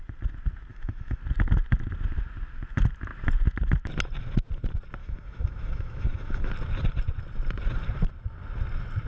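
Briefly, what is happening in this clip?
Mountain bike ridden fast over a dirt trail, picked up by a camera mounted on the bike: a rumbling rush of air over the microphone with irregular knocks and rattles as the bike jolts over bumps.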